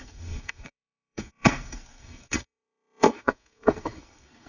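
About six light, irregularly spaced clicks and taps as a small screwdriver and a laptop's metal chassis are handled on a cardboard box.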